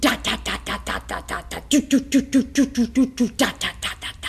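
A woman imitating a helicopter with her voice: a fast run of short repeated syllables, about six a second, standing for the rotor blades. The runs switch between voiced and whispered every second or two.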